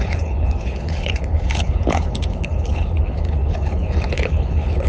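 A goat crunching and chewing a piece of raw carrot, with irregular sharp crunches about once a second over a steady low rumble.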